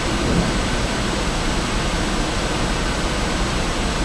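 Room tone: a steady hiss with a low hum underneath, and no distinct events.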